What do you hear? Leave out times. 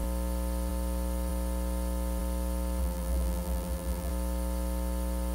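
Steady electrical mains hum with a faint hiss on the audio feed, unchanging and with no other sound.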